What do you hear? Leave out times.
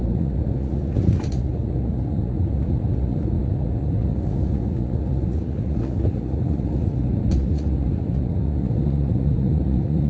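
Scania K410 coach's rear-mounted DC13 inline-six diesel running under way, heard from inside the lower deck as a steady low drone.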